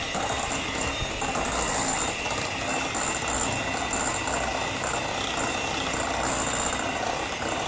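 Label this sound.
hand mixer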